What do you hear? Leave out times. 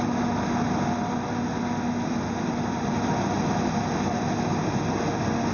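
Claas Jaguar 850 self-propelled forage harvester chopping silage maize, its engine, cutter drum and blower running at full working speed, together with a Fendt 820 Vario tractor pulling the trailer alongside. The sound is a steady, even-pitched machine hum that does not change.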